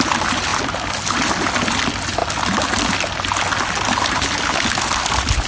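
A thin jet of water spraying from a nozzle in a pool deck and splattering onto wet concrete: a steady hiss, broken up as a puppy snaps at the stream.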